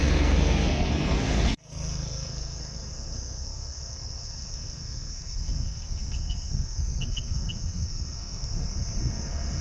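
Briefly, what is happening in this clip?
Cars driving past on a road.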